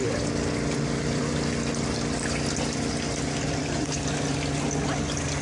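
Muddy pond water pouring from a steel pipe into the chambers of a portable steel sediment tank, over the steady hum of the pump feeding it.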